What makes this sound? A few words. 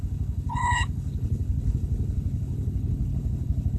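monkey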